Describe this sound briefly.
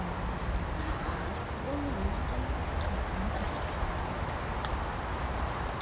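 Outdoor ambience: insects chirring steadily in a high, even trill over a low rumble.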